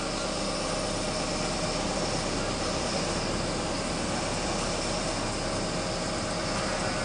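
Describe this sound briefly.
Hydraulic excavator's diesel engine running steadily at idle.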